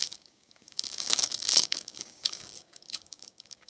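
Clear plastic snack-cake wrapper crinkling close to the microphone in irregular crackles, thickest about one to two seconds in.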